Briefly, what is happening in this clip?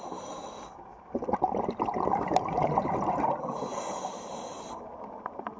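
Scuba diver breathing through a regulator underwater: a short hiss on each inhalation.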